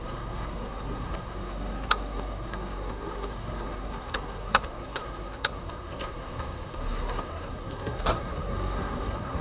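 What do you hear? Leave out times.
Car turn-signal indicator ticking at an even pace over the low hum of the engine, with a few sharper clicks in between.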